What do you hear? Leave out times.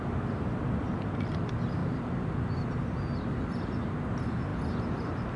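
Outdoor ambience: a steady low hum of distant traffic, with a few faint, short high chirps from birds.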